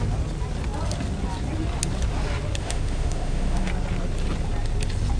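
Wood bonfire crackling, with scattered sharp pops and one louder snap about one and a half seconds in, over a faint murmur of voices.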